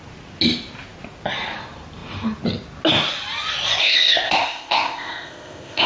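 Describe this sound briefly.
Loud, messy open-mouthed chewing and lip-smacking while eating fufu and soup by hand: a string of irregular wet smacks and short mouth noises.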